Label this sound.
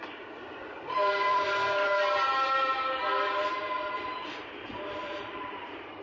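horn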